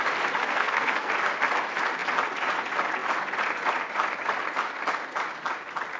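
Audience applauding: dense clapping at first, thinning to scattered separate claps and dying away near the end.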